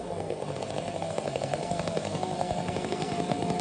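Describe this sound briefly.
Stihl MS500i fuel-injected two-stroke chainsaw idling and being revved.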